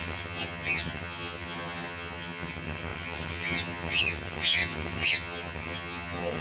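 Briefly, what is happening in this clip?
A young duckling peeping.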